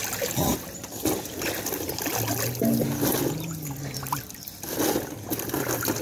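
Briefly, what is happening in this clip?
Water splashing and sloshing as a crowd of silver carp and other carp thrash in the shallow water of a seine net, with several sharp splashes spread through.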